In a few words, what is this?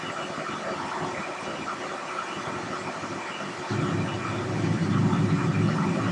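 background noise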